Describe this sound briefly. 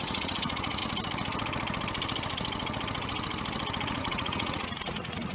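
1915 Wisconsin rudder-model outboard motor with battery ignition running under way: a fast, steady firing beat, with the rush of water from the wake behind it.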